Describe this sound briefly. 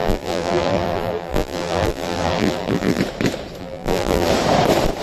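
FAB Fireworks 'Twisted Tails' multi-shot firework firing.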